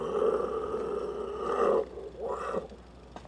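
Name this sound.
human voice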